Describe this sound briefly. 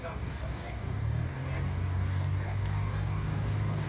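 A motor vehicle's engine running close by.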